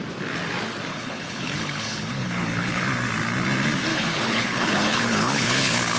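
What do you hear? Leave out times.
Enduro motorcycle engines revving hard, pitch rising and falling over and over as the riders accelerate and shift gears through the turns of a dirt course.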